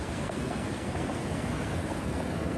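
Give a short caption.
Rough sea surf breaking and washing over rocks: a steady, unbroken rush of water noise.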